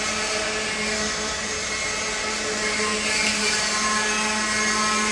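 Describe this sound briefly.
Stone CNC router's spindle motors running with a steady pitched whine as the machine carves stone.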